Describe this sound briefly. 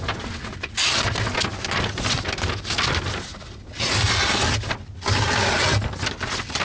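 Chef's knife slicing through a sheet of paper in a series of short cuts.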